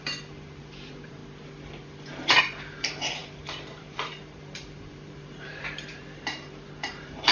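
Knife and fork clinking and scraping against a ceramic plate while cutting raw beef into cubes, about ten irregular clicks with the two loudest a little under 2.5 s in and near the end. A steady low hum runs underneath.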